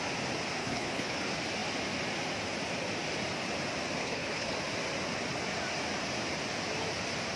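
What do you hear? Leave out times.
Mountain waterfall pouring through a culvert under the road into a rocky stream: a loud, steady rush of falling water.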